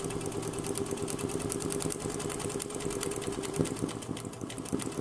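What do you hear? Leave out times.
Domestic sewing machine stitching free-motion embroidery at high speed, a steady fast whir of needle strokes.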